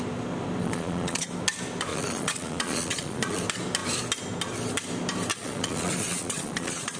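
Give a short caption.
Metal spatulas tapping, chopping and scraping on a steel ice cream roll cold plate.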